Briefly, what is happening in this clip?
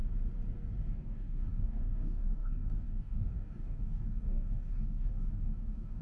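Mitsubishi Crystal Mover light-rail car running along its guideway: a steady low rumble from the rubber tyres on the concrete track with a faint steady motor whine.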